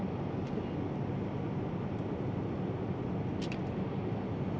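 Boeing 787-9 airliner cabin noise in cruise: a steady, even low rumble and air rush, with a light click just before three and a half seconds in.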